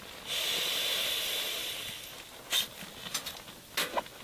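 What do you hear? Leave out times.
Nylon camping gear rustling and scraping while a sleeping bag and pillow are handled and laid out on a cot.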